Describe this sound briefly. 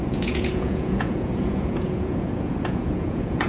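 Scattered small clicks and taps of hands working vinyl film at the top edge of a glass panel.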